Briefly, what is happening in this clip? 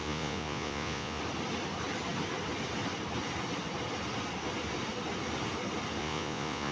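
Goods train's covered wagons rolling past on steel rails.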